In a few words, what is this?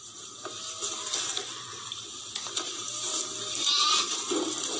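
goat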